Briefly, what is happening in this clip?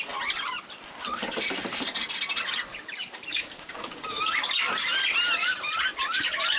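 Budgerigars chattering while one feeds the other beak to beak.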